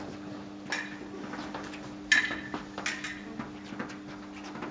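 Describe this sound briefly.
Fencing foils striking each other: several sharp metallic clinks, some in quick pairs, spread across the bout's exchanges.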